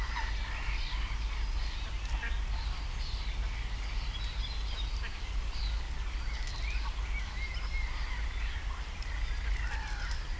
20:51 Berlin, Buch, Moorlinse - pond, wetland ambience
Deutschland